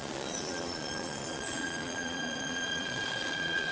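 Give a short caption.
Prague metro M1 train pulling out of the station: the whine of its traction motors climbs steadily in pitch as it picks up speed, over the rumble and rush of the wheels and cars passing close by.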